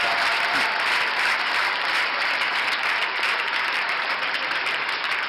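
Large arena crowd applauding, a dense, steady clapping that eases slightly near the end.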